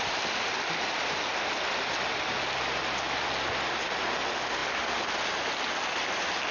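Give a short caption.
Steady rushing of running water, even and unbroken.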